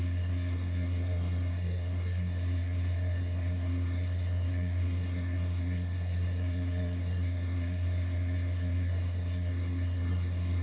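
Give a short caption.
Incubator fan motor humming steadily: a strong low drone with a ladder of fainter steady tones above it, unchanging throughout.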